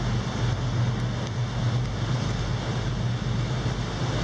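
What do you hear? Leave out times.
Tour boat's engine running steadily with a low hum, under a constant rush of water and wind.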